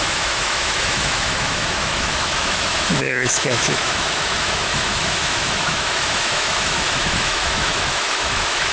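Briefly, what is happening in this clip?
Steady rush of water running through a beaver dam, with wind buffeting the microphone at times.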